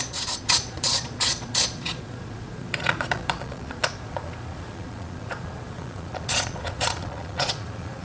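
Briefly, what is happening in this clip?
Small hand ratchet with an 8 mm deep socket loosening the bolts that hold down the coil packs on a Mazda 3 engine: the pawl clicks rapidly in four short bursts as the handle is swung back and forth.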